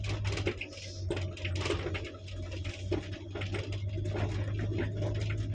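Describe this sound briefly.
Car driving on a gravel dirt track, heard from inside the cabin: a steady low engine drone under the constant crackle of tyres on loose gravel and small interior rattles.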